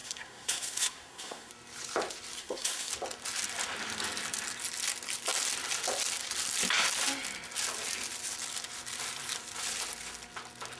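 Clear plastic sandwich bag crinkling in irregular crackles as a sandwich is unwrapped from it, the loudest crackle about six and a half seconds in. A low steady hum sets in near the end.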